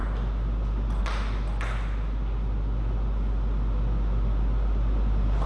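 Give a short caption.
Table tennis ball clicking sharply off bats and table.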